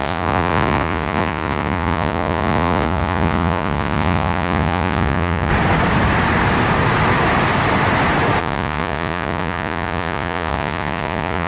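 Steady wash of distant highway traffic, tyres and engines on the elevated roadway across the river, with some wind on the microphone. No single car stands out as it passes.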